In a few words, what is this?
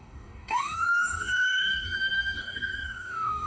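siren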